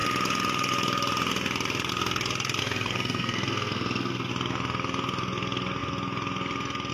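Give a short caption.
Motorboat engines running at racing speed, a pompong and a speedboat.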